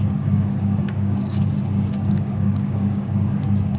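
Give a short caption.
Kitchen knife cutting a green bell pepper held in the hand.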